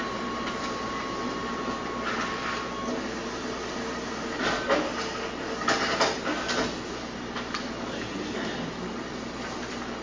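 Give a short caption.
Meeting-room ambience: a steady hum of room noise, with scattered clicks, knocks and paper rustles from people handling documents at the table.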